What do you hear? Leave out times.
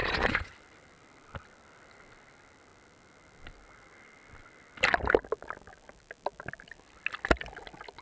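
Surf water splashing and sloshing against an action camera held in the waves and dipped underwater.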